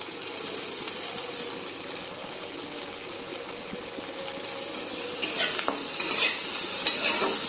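Chopped onions, tomatoes and whole spices sizzling in a kadai. From about five seconds in, a metal spatula scrapes and knocks against the pan as the mixture is stirred.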